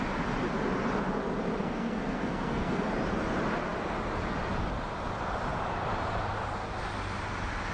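The four jet engines of a Boeing 747-400 freighter at takeoff thrust during its takeoff roll, a steady loud rush of engine noise.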